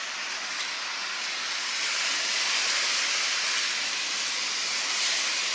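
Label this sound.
jacket rustle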